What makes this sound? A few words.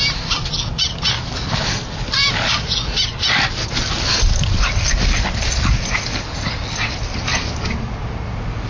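dog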